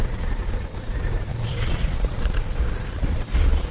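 A low rumble under faint rustling and a few light ticks from spider plant leaves and potting sand as the plant is gripped and lifted by hand.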